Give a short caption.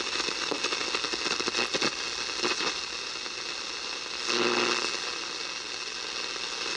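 Sanyo Campanetta 7-band radio's speaker giving out steady shortwave static, hiss with scattered crackles and clicks, as it is tuned across the shortwave band.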